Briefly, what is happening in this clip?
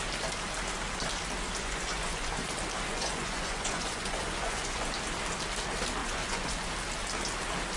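Steady rain falling: an even hiss with many scattered, sharp drop ticks.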